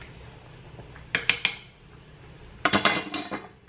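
A makeshift stirrer clinking against a cooking pot on the stove: a few sharp, ringing clinks about one and a half seconds in, then a quicker cluster about three seconds in, over a faint steady hiss.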